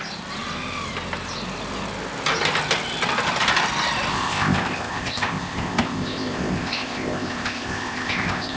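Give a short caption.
JCB 3DX backhoe loader's diesel engine running as the machine drives and works its loader bucket, with repeated knocks and clanks.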